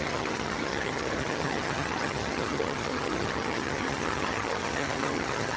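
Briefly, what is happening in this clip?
Rocky woodland creek rushing over boulders in small cascades and a little waterfall.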